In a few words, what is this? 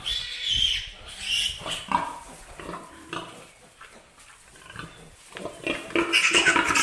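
piglet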